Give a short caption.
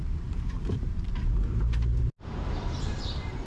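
Car cabin road and engine noise while driving slowly, a steady low rumble.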